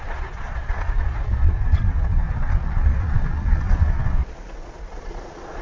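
Wind rumbling on an action-camera microphone with the hiss of skis sliding on snow as a freeskier rides toward a jump. The rumble drops off suddenly about four seconds in.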